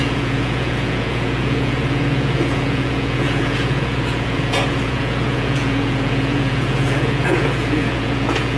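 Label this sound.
hand tools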